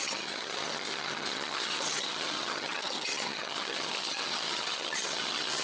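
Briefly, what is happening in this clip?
Oil filter production-line machinery running with a dense, continuous clatter of overlapping knocks and rattles.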